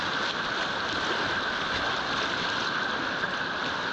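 Creek whitewater rushing: a steady, even sound of moving water with no breaks.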